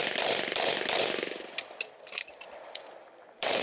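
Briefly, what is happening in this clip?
Pistol shots.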